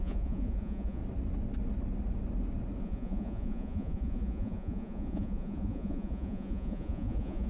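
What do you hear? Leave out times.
A car driving along, a steady low rumble of tyres and engine with a couple of faint clicks.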